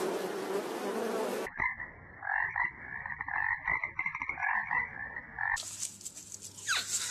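A honeybee buzzing for about two seconds, then a frog croaking in a rapid run of pulses for about four seconds. Near the end comes a high hiss with a quick falling squeak.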